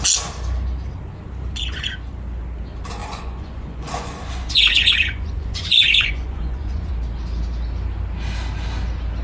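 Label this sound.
budgie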